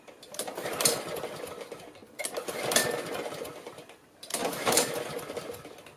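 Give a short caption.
Honda engine on a Snapper walk-behind mower being pull-started with the choke on.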